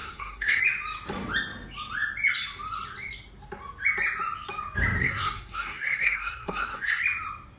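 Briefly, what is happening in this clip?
Yellow budgerigar chattering.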